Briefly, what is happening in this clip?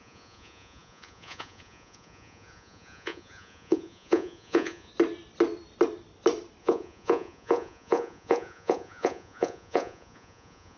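Hammer handle tapping a piston down through a ring compressor into the engine block's cylinder bore.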